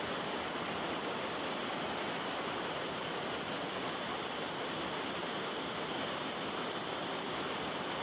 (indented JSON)
{
  "title": "Bolulla, Espagne - Bolulla - Espagne - Font dels Xoros - Cigales",
  "date": "2022-07-12 16:30:00",
  "description": "Bolulla - Espagne\nFont dels Xoros\nCigales\nZOOM F3 + AKG C 451B",
  "latitude": "38.68",
  "longitude": "-0.11",
  "altitude": "235",
  "timezone": "Europe/Madrid"
}